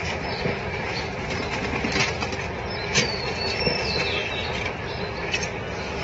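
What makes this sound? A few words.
bird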